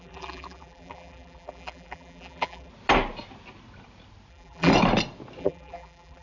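Breakfast tableware at work: small clicks and clinks of china and cutlery, a sharp knock about halfway through, and a short burst of louder clattering strokes about two seconds later.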